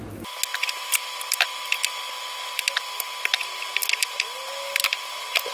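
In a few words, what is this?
tape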